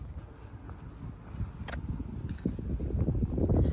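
Wind buffeting the phone's microphone outdoors: an uneven low rumble that swells and dips, with a single short click about halfway through.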